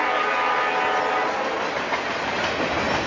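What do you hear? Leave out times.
Locomotive air horns sounding chords of several notes, in a run of separate recordings cut together.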